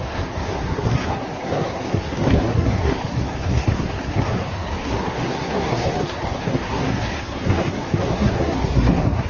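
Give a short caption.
Wind buffeting the microphone in uneven gusts over the rush of river water around a floating boat.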